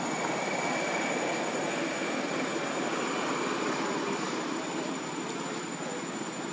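Steady outdoor background noise: an even hiss with a thin, high-pitched whine running through it, and no distinct calls or knocks.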